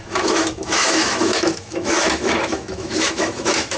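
GunVault NanoVault portable steel gun safes being slid and stacked on one another, a run of short rubbing scrapes as the cases move against each other.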